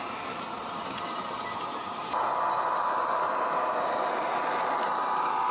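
Model diesel locomotive's DCC sound decoder playing an EMD 8-645 diesel engine under power through the model's small speaker. The engine sound jumps louder about two and a half seconds in and keeps growing louder.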